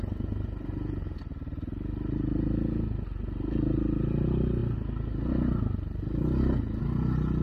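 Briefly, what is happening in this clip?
Dirt bike engine running, revving up and easing off several times in quick succession as the throttle is worked.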